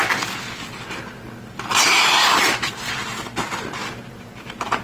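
Freshly sharpened folding pocket knife slicing through a sheet of printer paper: a papery hiss of the blade cutting, a quick cut at the start and a longer one about one and a half seconds in. It is a paper-slicing test of the newly finished edge.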